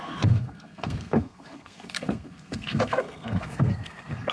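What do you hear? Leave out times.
Paddles stroking through the water beside a small outrigger canoe.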